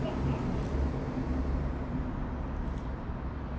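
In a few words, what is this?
rumble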